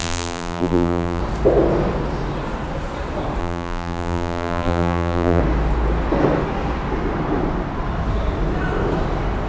Sounds of various supermarket shopping carts under Riverside Drive Viaduct.
Zoom H6
New York County, New York, United States of America, 10 November 2019, 13:00